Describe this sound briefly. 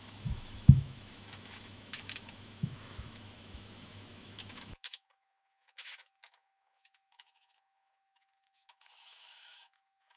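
Scattered metallic clicks and clinks of steel tools and parts being handled.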